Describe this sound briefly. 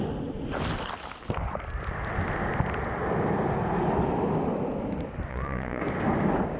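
Small sea waves breaking and washing up over a sandy beach right in front of a microphone at sand level, the wash swelling and easing with each wave, with a couple of sharp splashes.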